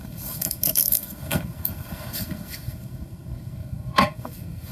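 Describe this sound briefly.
Scattered metallic clicks and clinks of hand tools and bolts on a camshaft-locking jig bolted to a BMW N54 cylinder head as its top bolts are taken out.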